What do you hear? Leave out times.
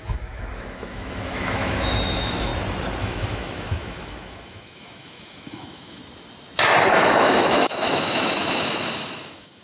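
Field insects chirping in a steady, evenly pulsing trill.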